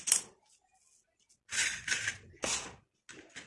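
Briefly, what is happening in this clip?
Hands patting and pressing a ball of wet slate-pencil clay flat on a concrete floor.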